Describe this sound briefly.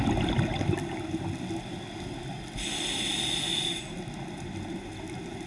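Scuba diver breathing through a regulator, heard through the underwater camera housing. Each breath has a short hiss as the demand valve opens on the inhale.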